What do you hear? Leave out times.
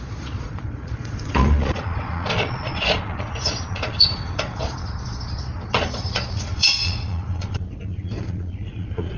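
Scattered metallic clinks and knocks of steel parts and hardware being handled while a fabricated steel bumper is fitted under a pickup's front end.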